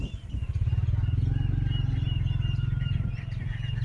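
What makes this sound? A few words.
engine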